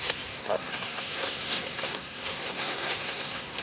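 Soft, irregular rustling of a Trek Light Compact nylon hammock as the person lying in it shifts and reaches up to grip its edge.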